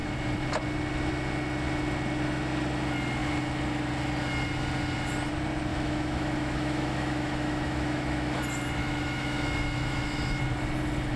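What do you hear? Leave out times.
John Deere 2025R compact tractor's three-cylinder diesel engine running steadily while working the 270A backhoe as it digs, with a higher thin tone that comes and goes and a few faint knocks.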